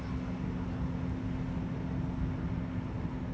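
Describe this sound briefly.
Shafer Queen tour boat's engine running steadily under way: a constant low hum over the rush of water and wind.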